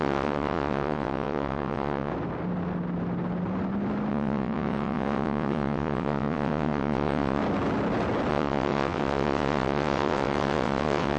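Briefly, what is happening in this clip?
Factory Five Cobra race car heard from on board at speed: a loud engine roar mixed with wind rushing over the microphone.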